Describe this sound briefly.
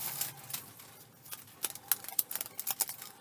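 Light rustling and small clicks of a stiff PET bottle strip being wrapped around wooden bars.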